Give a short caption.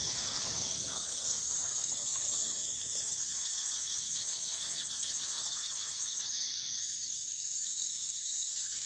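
Steady, high-pitched insect chorus, a dense rapid buzz.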